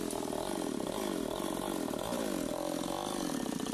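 Two-stroke chainsaw engine running, its pitch rising and falling over and over, about twice a second.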